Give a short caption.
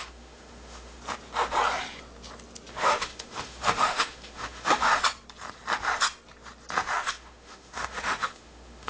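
Chef's knife chopping salted shark meat (dombaegi) into chunks on a wooden cutting board. The strokes are repeated and uneven, each one a slice through the firm meat ending in a knock on the board. The strokes start after a moment of total silence.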